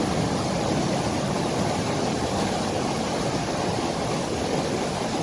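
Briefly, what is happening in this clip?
Water of a mountain stream rushing over small waterfalls into rock pools.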